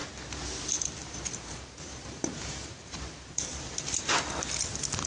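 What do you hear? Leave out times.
Irregular small clicks and short rustles of handling noise, scattered and uneven.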